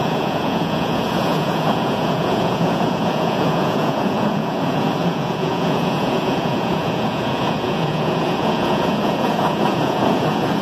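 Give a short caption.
CSX freight train's cars rolling past below, a steady rumble of steel wheels on rail.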